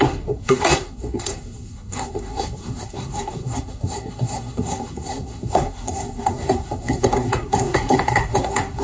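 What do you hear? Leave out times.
Screwdriver backing screws out of a plastic sewing machine case: small scratchy scraping and clicking as the bit turns.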